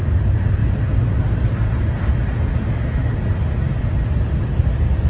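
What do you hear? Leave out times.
Steady low rumble of a freight train's tank cars rolling past out of sight, mixed with road traffic.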